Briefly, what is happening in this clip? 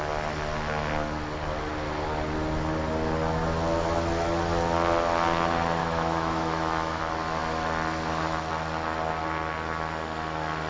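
Cirrus SR-series single-engine piston plane taxiing, its engine and propeller running at low power.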